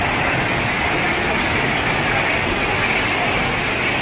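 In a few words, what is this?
waterfall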